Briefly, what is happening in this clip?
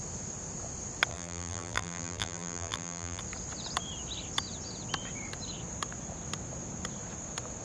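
Steady high-pitched drone of insects.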